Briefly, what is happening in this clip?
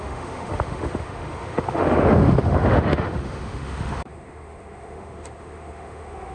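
Motor scooter running on the road, with steady engine, tyre and wind noise.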